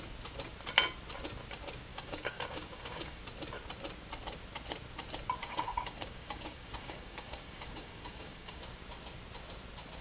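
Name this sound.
Stirling engine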